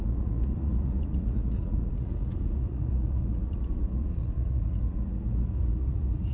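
Steady low road rumble of a car heard from inside the cabin while driving: tyre and engine noise at a constant speed, with a few faint ticks.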